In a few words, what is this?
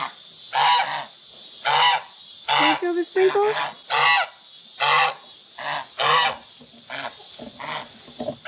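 goose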